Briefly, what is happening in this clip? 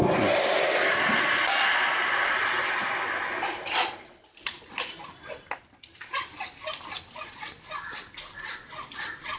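Hand saw cutting through an elephant's tusk, a long run of short rasping strokes.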